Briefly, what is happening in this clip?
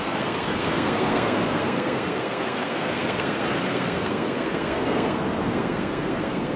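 Sea surf.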